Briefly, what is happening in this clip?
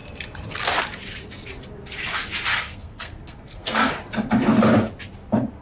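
Footsteps and furniture handling.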